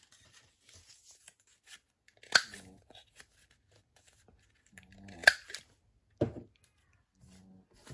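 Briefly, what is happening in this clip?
Handheld corner rounder punch snapping through folded paper tabs.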